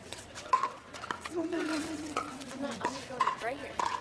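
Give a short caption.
Pickleball paddles striking a hard plastic ball.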